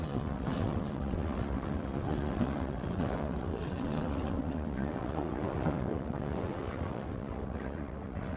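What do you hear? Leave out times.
Autorack freight cars rolling past on the spur: steel wheels running on the rails with a steady rumble and scattered clicks and clanks, a few louder knocks among them.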